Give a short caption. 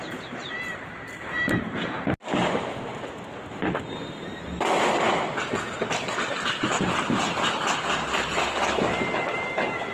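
Fireworks and firecrackers going off.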